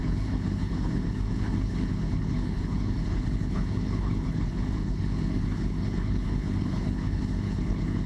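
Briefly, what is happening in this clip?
BMW S1000RR inline-four engine idling steadily, heard close up.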